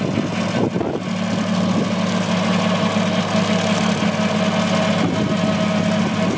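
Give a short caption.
Small vintage tractor's engine running at a steady working speed while it pulls a rear-mounted topper mower through long grass.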